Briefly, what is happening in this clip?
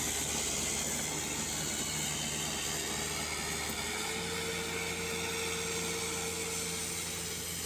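Diesel engines of an excavator and a loaded Mitsubishi Canter truck running hard under load while the excavator's bucket pushes the truck up a muddy slope.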